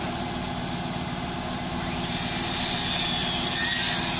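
An engine running steadily with a fast, even low beat, and a short hissing whir about three seconds in.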